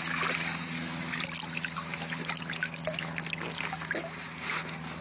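Lake water trickling and dripping off a landing net as it is lifted out with a carp inside, with small irregular splashes over a steady low hum.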